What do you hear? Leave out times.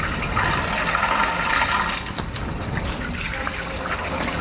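Dirty water poured out of a carpet extractor's plastic recovery tank into a stainless steel sink.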